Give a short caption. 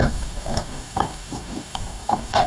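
Alaskan Malamute gnawing and crunching on a big turkey bone: a steady string of irregular cracks and crunches.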